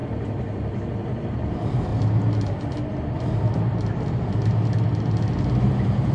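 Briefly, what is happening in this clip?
The Caterpillar C9 ACERT diesel engine of a Neoplan AN459 articulated bus running under way, heard from the back of the passenger cabin.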